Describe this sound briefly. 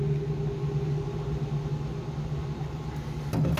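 A steady machine hum with a low and a higher pitch that holds level.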